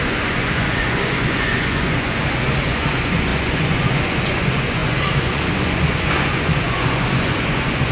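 Steady supermarket ambience: a constant low hum under an even hiss, with faint distant voices.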